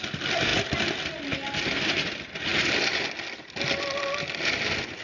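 Brown kraft paper wrapping being torn and crumpled off a cardboard box, in several loud crackling rips.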